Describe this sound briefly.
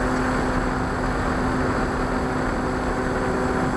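RC airplane's motor and propeller running at a steady high throttle, heard from on board with wind rushing past.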